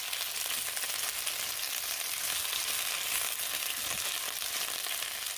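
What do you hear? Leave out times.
Diced taro and pork rib pieces sizzling steadily in hot oil in an iron wok, with a spatula stirring and turning them, making faint scrapes and clicks against the pan.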